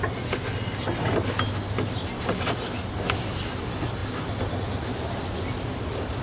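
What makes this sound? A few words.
cricket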